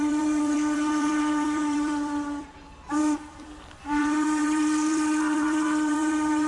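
Steam locomotive whistle blowing one steady note with a breathy hiss: a long blast that cuts off, a short toot, then another long blast.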